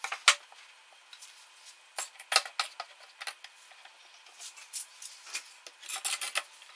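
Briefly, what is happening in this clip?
Wooden blocks and a board handled and knocked against the inside of a wooden chest: scattered clicks.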